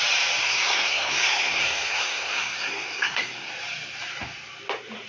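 Freshly added tomato purée sizzling in hot oil and fried masala as a wooden spatula stirs it, the sizzle dying down over a few seconds. Two sharp knocks of the spatula against the pot, about halfway through and a second and a half later.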